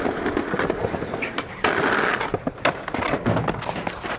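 Skateboard rolling on a concrete sidewalk: steady wheel noise with clicks over the slab joints and several sharp board knocks, the loudest about two and three seconds in. Near the end the rider loses the board and falls.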